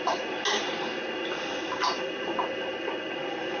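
A few light clicks of a stirring rod tapping against a glass beaker while working silk into a dye bath, the clearest just under a second in and two more about two seconds in, over quiet room tone.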